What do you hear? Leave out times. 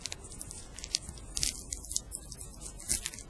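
Packaging being handled and opened by hand.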